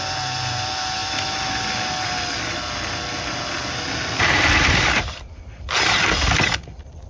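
A power drill with a spade bit boring through a wooden longboard deck. The motor runs with a steady whine for about five seconds while the bit starts cutting. Then come two louder, rougher spells as the bit bites through the wood, and the drill stops about a second before the end.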